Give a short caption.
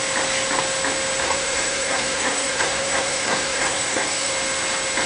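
Epson 1390 six-colour inkjet printer printing.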